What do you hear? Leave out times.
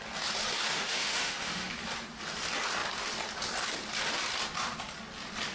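Gift-wrapping paper rustling and tearing as presents are unwrapped, in irregular bursts.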